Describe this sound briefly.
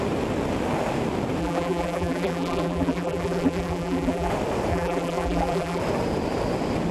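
Steady rush of wind and airflow over a wing-mounted microphone on a Eurostar EV97 ultralight during touchdown and the landing roll, with the engine at idle underneath. The level stays even throughout.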